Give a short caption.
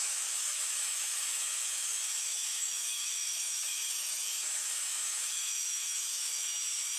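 Milwaukee 4½-inch angle grinder grinding the tool steel of a pair of channel-lock pliers in a spark test.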